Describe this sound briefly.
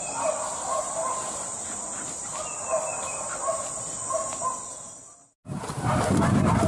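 Tropical forest ambience: insects buzzing in one steady high tone, with a bird calling in a long run of short repeated notes and a few faint clicks like twigs snapping.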